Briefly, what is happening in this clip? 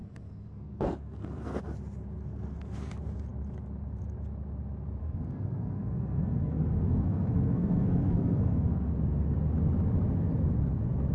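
Caterpillar C13 ACERT diesel engine of a NABI 40-SFW transit bus, heard from the rear seat.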